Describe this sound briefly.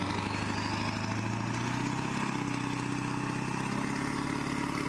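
Ford F-450's 7.3 Power Stroke turbodiesel with a Banks turbo idling with a steady high turbo whistle.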